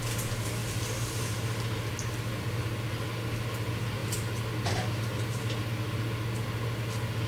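Steady low machine hum, with a few faint clicks and rustles of hands handling parts and wiring in the trunk.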